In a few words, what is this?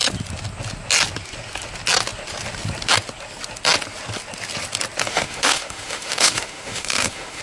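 scissors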